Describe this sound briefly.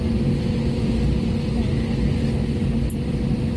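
Steady cabin hum of an Airbus A320neo waiting on the ground, its Pratt & Whitney PW1100G geared-turbofan engines at idle, a constant low drone with a couple of steady tones over an even rush of air.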